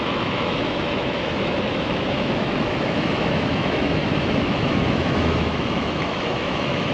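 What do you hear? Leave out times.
Steady rush of wind over a handlebar-mounted camera's microphone, mixed with bicycle tyre noise on asphalt, as the bike coasts downhill at speed.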